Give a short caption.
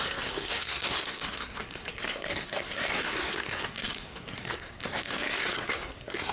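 Clear plastic packaging bag crinkling as gloved hands handle it. A few light taps come first.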